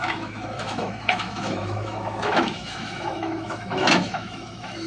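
Soil and clods tipped from a JCB 3DX backhoe bucket into a tractor trolley, landing in several thuds and rattles. A steady hum of diesel engines runs underneath.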